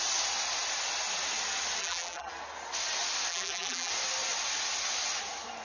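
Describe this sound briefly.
Ground pyrotechnic fountains spraying sparks with a loud, steady hiss.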